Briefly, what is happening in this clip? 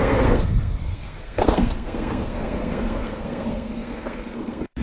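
Wind buffeting an action-camera microphone and mountain bike tyres rumbling over a packed-dirt trail through berms and rollers, with scattered knocks and rattles from the bike.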